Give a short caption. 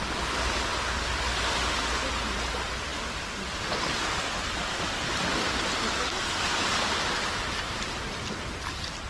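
Wind buffeting the microphone in uneven gusts over a steady rushing wash of noise.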